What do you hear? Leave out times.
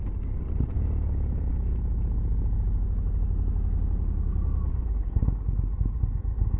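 Indian touring motorcycle's V-twin engine running as the bike rides in slow traffic and comes to a stop, heard from the rider's seat.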